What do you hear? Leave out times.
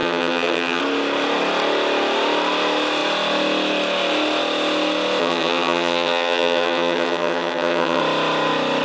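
1969 Camaro Z28's V8 revved hard and held high through a burnout, its rear tyres spinning on the pavement.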